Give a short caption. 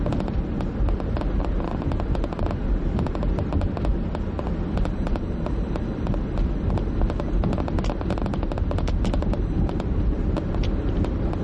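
Steady low road and engine noise heard inside a moving car.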